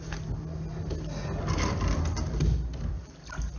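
Muddy floodwater sloshing and splashing inside a flooded room, with one loud thump about two and a half seconds in.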